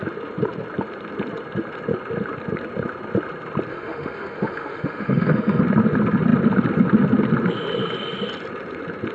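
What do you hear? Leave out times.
Scuba diver breathing through a regulator underwater.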